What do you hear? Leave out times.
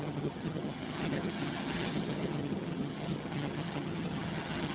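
Heavy ocean surf breaking against a rock ledge and churning, with wind buffeting the microphone.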